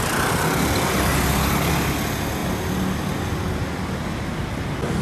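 Steady vehicle noise: a low rumble with a wide hiss above it.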